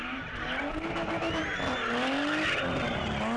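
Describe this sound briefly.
A car engine revving up and down hard as the car drifts, tyres squealing and skidding on the asphalt.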